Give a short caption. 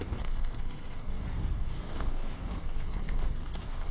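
Mountain bike riding down a dirt singletrack: heavy wind rumble on the bike-mounted camera's microphone, with tyre noise on the dirt and frequent rattles and clicks from the bike over the rough trail.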